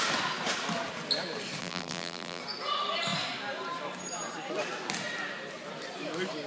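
Indoor football game on a wooden sports-hall floor: sharp ball kicks and running footsteps ring out in the hall's echo, with players' voices calling.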